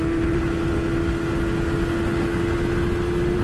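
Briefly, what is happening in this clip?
Motorcycle engine running at road speed.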